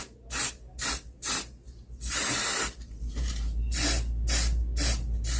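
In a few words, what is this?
spray can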